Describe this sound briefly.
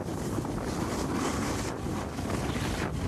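Wind rushing and buffeting over a phone's microphone during a fast snowboard descent, mixed with the board's edges scraping over packed snow.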